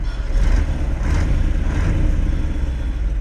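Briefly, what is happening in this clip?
Diesel engines of heavy earthmoving machinery running steadily.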